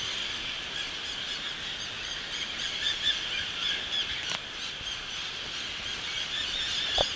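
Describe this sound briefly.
A dense chorus of many birds chirping and calling at once, keeping up a continuous chatter of short high calls.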